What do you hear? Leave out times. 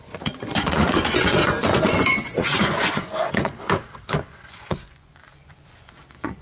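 A car's jack handle and tools being set back into their hard plastic storage tray in the trunk: clusters of clunks, clicks and scrapes, metal knocking on plastic, with pauses between.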